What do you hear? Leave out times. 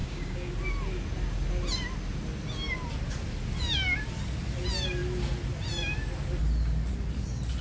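A kitten mewing repeatedly.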